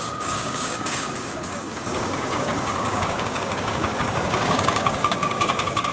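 Miniature 7.25-inch-gauge steam locomotive, a model GWR '1101' Class 0-4-0 pannier tank, running light engine with a steady hiss of steam. Quick, regular exhaust beats come through from about the middle on.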